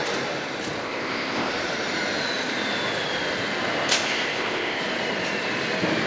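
Steady, loud din of a busy model-building show, with a few sharp clicks and a faint high whine that slides down in pitch through the middle.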